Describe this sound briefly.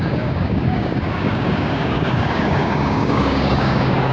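Ocean surf breaking on a sandy beach in a steady wash, mixed with wind buffeting the microphone and a background murmur of many voices.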